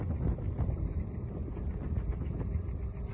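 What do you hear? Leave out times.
Tractor-drawn Hassia potato harvester at work: the tractor engine runs steadily under the rattle and clatter of the harvester's chains and elevator as potatoes drop off the conveyor into a trailer.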